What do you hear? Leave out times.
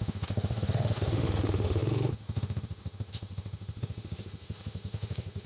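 Shineray 200cc air-cooled single-cylinder four-stroke engine in a small Honda XR100 dirt bike, riding and growing louder as the bike comes close.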